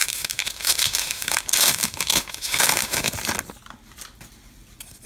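Foil wrapper of a trading-card pack being torn open and crinkled: a run of rips and crackles that stops after about three and a half seconds.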